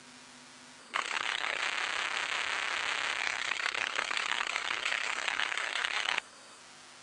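A burst of loud static hiss that switches on about half a second in and cuts off suddenly some five seconds later, over a faint low hum.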